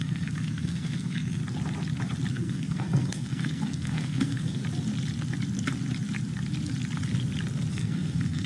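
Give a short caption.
Battered frog pieces frying in oil in a wok over a wood fire: a steady sizzle with scattered crackling pops.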